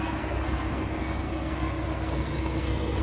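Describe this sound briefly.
Diesel engine of a 2017 Peterbilt 567 tractor idling steadily, a constant low hum with a steady tone.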